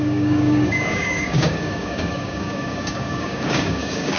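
Samsung microwave oven running with a steady hum that stops just under a second in, followed by a short beep; the door then unlatches with a sharp click, and a few lighter knocks follow as a bowl is taken out.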